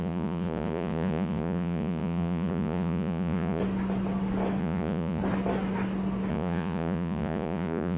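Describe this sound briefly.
Shoes stepping and shuffling on the padded canvas of a boxing ring during footwork drills: irregular light thuds and scuffs.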